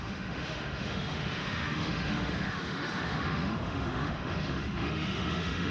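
Several dirt bike engines revving and running at once on a motocross track, their pitches rising and falling as they overlap in a loud, continuous sound.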